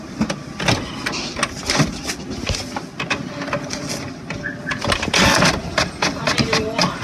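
HP inkjet all-in-one printer running: a string of short mechanical clicks and whirs, growing busier and louder from about four and a half seconds in.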